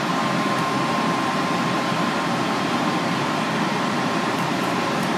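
Steady, even background noise with a faint high hum running through it; no distinct knife or cutting sounds stand out.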